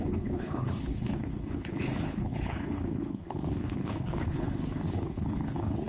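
A British shorthair kitten purring softly, a low, fast rumble, with a few sharp clicks, the strongest about three and a half seconds in.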